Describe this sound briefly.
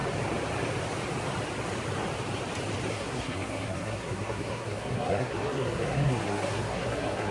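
Sea surging and churning around the platform's legs and against a crew boat's hull, over the steady low hum of the boat's engine, with wind on the microphone.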